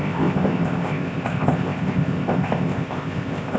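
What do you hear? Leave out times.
Passenger train coach running on the rails, heard from an open coach door: a steady rumble of steel wheels on track with clickety-clack over the rail joints.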